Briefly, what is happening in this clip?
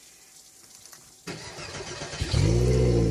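Suzuki DF90 four-stroke outboard being started out of the water.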